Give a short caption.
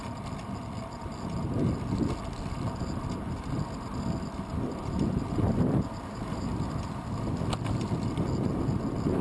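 Wind buffeting the microphone of a bike-mounted GoPro Hero 2 as the bicycle rides along, with rumbling road noise that swells and eases.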